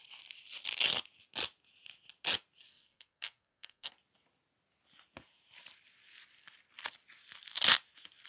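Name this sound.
velcro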